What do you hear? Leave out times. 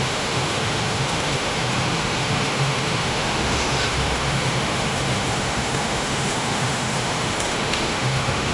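Heavy rain pouring down on a street, a steady hiss.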